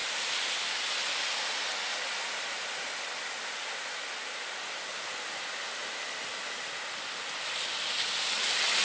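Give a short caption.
Cars driving through deep water on a flooded street, their tyres throwing up spray in a steady rushing wash.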